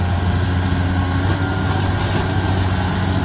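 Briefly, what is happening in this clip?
Caterpillar hydraulic excavator's diesel engine running steadily while the machine digs, with hydraulic whining tones that come and go and shift in pitch as the boom and bucket move.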